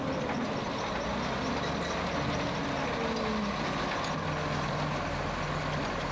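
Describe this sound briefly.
Heavy diesel machinery at work: a wheel loader's engine running under load.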